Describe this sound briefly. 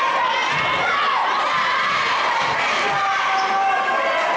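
A basketball bouncing on a gym's hardwood floor among the voices of spectators and players talking.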